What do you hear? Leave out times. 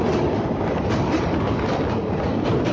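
Jammu Mail passenger train running over a steel truss bridge, heard from a coach's open door: a loud, steady rumble and clatter of wheels on rail with rapid clicks.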